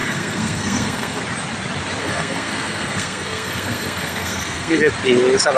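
Steady, even noise of heavy city road traffic, engines and tyres of a slow-moving jam of cars and buses blending together with no single vehicle standing out.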